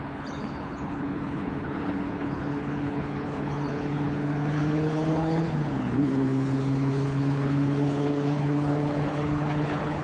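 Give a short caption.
Comeng electric train pulling into a station.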